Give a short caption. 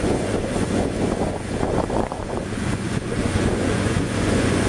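Steady wind noise buffeting the microphone, over a shovel and hoe scraping through loose gravel aggregate in a pothole, with a few sharper scrapes.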